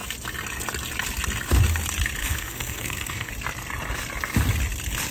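Water pouring and gushing steadily onto sand backfill around a buried septic tank, wetting the sand so it settles. Two dull low thumps stand out, about two seconds in and again later.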